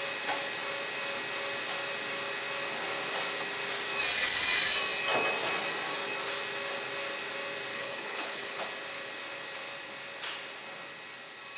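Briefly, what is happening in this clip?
Accu-Systems 2S CNC panel saw running steadily.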